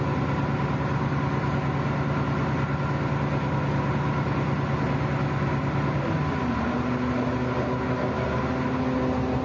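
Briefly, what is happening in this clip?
Diesel engine of a KRD diesel railcar running steadily as the train pulls away, heard from inside the passenger car.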